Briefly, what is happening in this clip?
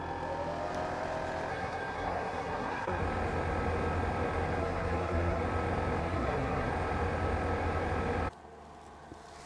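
Desktop laser cutter's fans spinning up with a rising whine.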